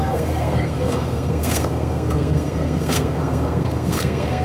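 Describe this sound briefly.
A knife slicing through a crisp fried breaded pork cutlet on a cutting board, with about six sharp knocks at uneven intervals as the blade meets the board. A steady kitchen hum runs underneath.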